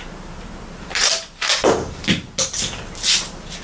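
Handling of an airsoft rifle with an underbarrel grenade launcher and its gear: about five sharp clicks and knocks of plastic and metal, starting about a second in, the loudest about two seconds in.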